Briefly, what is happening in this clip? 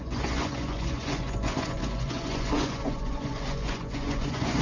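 Plastic packaging crinkling and rustling without a break as a plastic mailer bag and the plastic-wrapped item inside it are handled and pulled apart.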